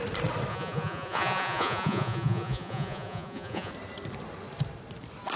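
Badminton rally: rackets striking a shuttlecock in a series of sharp cracks, the loudest near the end, with players' footsteps on the court.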